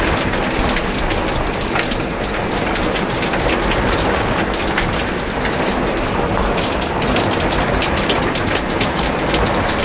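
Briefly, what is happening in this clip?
Steady rain falling.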